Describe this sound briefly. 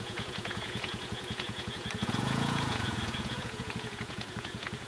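A vehicle engine idles with a steady low pulsing.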